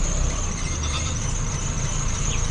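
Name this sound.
goat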